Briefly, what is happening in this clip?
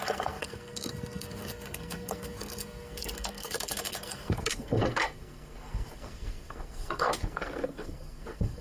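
Light, scattered clicks and taps of bolts being undone and metal parts handled on a laboratory scanner's optics assembly.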